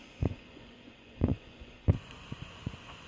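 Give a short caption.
Knocking at a door.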